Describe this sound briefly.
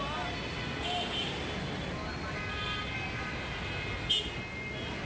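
Busy city street traffic: a constant rumble of vehicles with crowd chatter, broken by several short car horn blasts.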